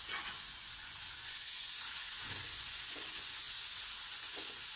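Chopped onion, green chilli and ginger frying in oil in a kadai: a steady sizzle that grows louder about one and a half seconds in. A few light spatula knocks come through as the mixture is stirred.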